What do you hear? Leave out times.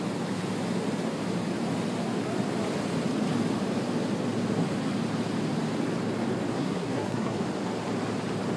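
Water rushing steadily down the concrete channels of a fairground flume ride and churning in its splash pool.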